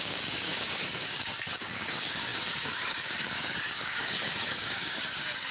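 Bhola fish pieces sizzling and crackling steadily as they shallow-fry in hot oil in a kadai.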